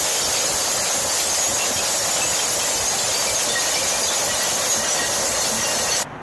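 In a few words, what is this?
hiss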